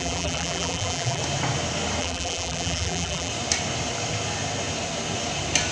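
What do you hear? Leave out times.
A large wok of coconut-milk chicken curry simmering over a fire with a steady rushing noise. A metal spatula clinks sharply against the wok a few times.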